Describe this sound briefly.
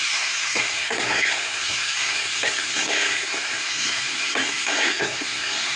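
Pork and sliced onions sizzling in an aluminium pan while being stirred, with a metal spoon giving irregular scrapes and knocks against the pan.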